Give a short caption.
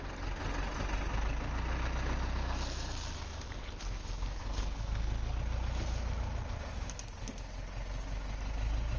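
Zetor 6945 tractor's four-cylinder diesel engine running steadily with a deep rumble while it works a rear-mounted forestry winch.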